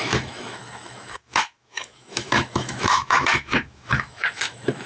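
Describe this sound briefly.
Plastic snap clips of a tablet's back cover clicking free as a guitar pick is worked along the seam.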